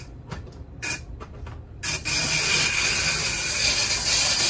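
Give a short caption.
Aurora Vibrator HO slot cars running on the track, their vibrator motors giving a steady mechanical buzz as the reed drives the wheels through a ratchet.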